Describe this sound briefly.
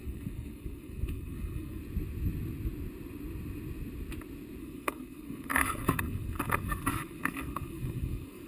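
Wind rushing and buffeting over the microphone of a camera held out in flight under a tandem paraglider: a deep, uneven rumble that swells and eases with the airflow.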